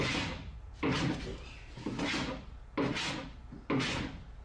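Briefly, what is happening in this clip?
Antique wooden coffin plane with a curved sole, pushed in quick repeated strokes across a wooden boat hull's strip planking, shaving the wood to fair the curve.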